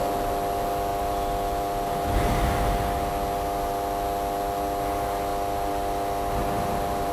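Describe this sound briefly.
A steady hum made of several held tones, unchanging in pitch and level.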